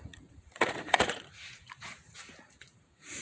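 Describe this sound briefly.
Handling noise from a carded action figure's plastic blister packaging: scattered small clicks and rustles.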